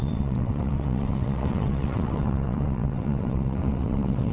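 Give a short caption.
A car driving along a city road, heard through an outside-mounted camera's microphone: steady wind rush on the microphone and road noise, with a few short, faint high beeps.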